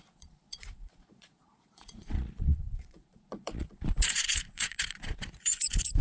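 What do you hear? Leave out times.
Gusts of wind buffeting the microphone in irregular low rumbles.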